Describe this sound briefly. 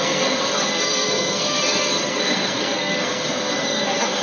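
Walkera QR Ladybird V2 micro quadcopter's motors and propellers running in flight.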